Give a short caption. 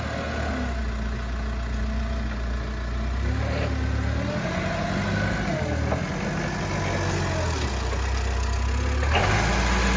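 Nissan LPG forklift running.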